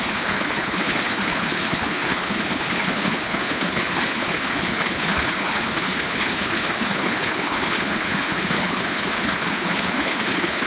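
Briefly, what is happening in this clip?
Small rainforest creek tumbling over a rocky cascade: a steady, even rush of water.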